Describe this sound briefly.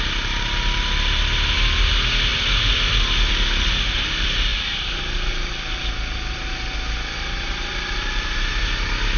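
Go-kart engine heard from onboard the kart, revving up along the straights and dropping in pitch as the driver lifts for the corners.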